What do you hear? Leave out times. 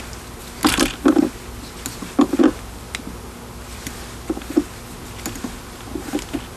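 Irregular soft clicks, taps and rustles of a fly-tying bobbin and thread being handled at a vise while thread is wrapped around the hook, in short clusters over a faint steady hum.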